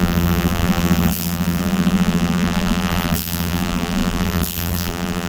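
Heavy crane truck's diesel engine running with a steady low drone, with four short hisses of air from its air system.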